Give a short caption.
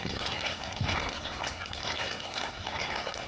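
Wooden spoon stirring thick, simmering masoor dal in a metal pot: scattered clicks and scrapes over wet bubbling.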